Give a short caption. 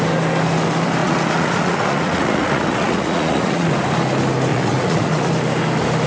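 Motorbike engine running while riding, under a steady heavy rush of wind and road noise; the engine note shifts in pitch a few times.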